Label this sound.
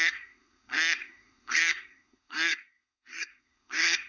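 duck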